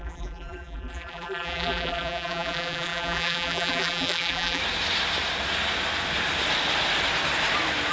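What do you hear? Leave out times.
A formation of light military helicopters flying overhead.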